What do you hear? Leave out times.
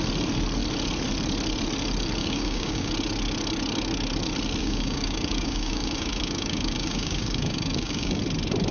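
Mountain bike coasting on asphalt: Continental Race King tyres humming on the road.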